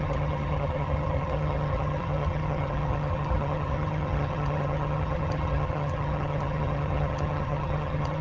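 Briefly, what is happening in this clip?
Volvo FM 420's 13-litre straight-six diesel idling steadily in neutral, heard from inside the cab.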